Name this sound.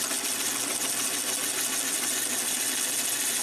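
drill press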